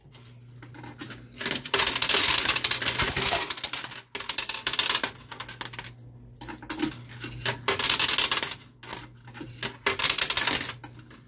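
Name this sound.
coins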